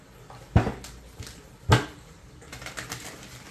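Two sharp knocks a little over a second apart, then the quick patter of a tarot deck being shuffled by hand.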